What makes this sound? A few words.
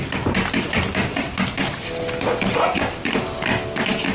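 puppy paws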